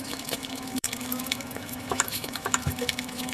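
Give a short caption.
Close-miked eating sounds: wet chewing and lip smacks, with fingers wiping rice and gravy from a plate, a stream of small sticky clicks and crackles. A low steady tone runs underneath.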